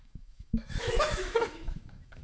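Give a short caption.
Hard, breathy laughter broken up with coughing.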